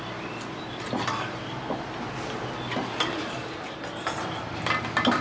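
A metal ladle clinking and scraping against a metal cooking pot as chicken curry is stirred, with several irregular clinks, the loudest near the end, over a steady low hum. The sound fades out at the very end.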